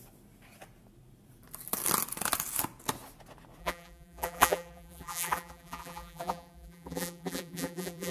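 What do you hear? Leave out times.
Cardboard box and paper insert being opened and unpacked by hand.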